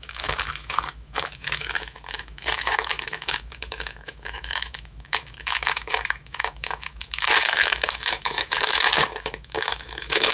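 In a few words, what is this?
plastic packet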